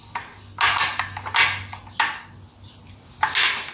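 A handful of sharp metallic clinks as a new steel crankshaft sprocket is worked onto the crankshaft nose, metal knocking against metal, the loudest near the end.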